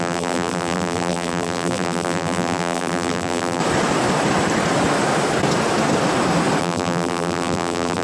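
Steady rush of running stream water, starting abruptly just after the beginning and cutting off sharply about a second before the end.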